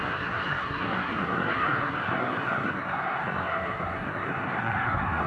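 Bombardier CRJ-900 regional jet's turbofan engines running on the landing rollout: a steady jet rush with a high whine on top.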